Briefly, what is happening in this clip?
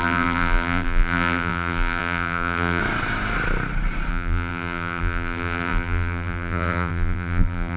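Can-Am DS450 quad's single-cylinder four-stroke engine running hard, its pitch rising and falling with the throttle over rough dirt. A few sharp knocks and clatter from the machine hitting bumps.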